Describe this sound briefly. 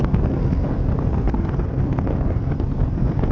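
Steady wind buffeting the microphone of a Ranger Z118c bass boat running at speed. Underneath is the steady drone of its Mercury 150 Pro XS outboard and the rush of the hull over the water.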